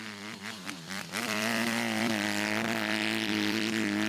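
Motocross bike engine revved in short blips with the pitch rising and falling, then held at high revs about a second in; it cuts off suddenly at the end.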